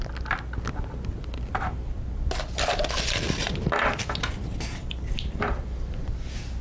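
A small plastic hardware bag rustling and crinkling as it is handled, loudest around the middle. Scattered light clicks and taps of small plastic and metal kit parts on the workbench come before and after.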